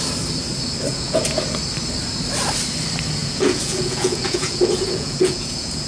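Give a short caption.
Steady high-pitched insect chirring, like crickets, running on in the background.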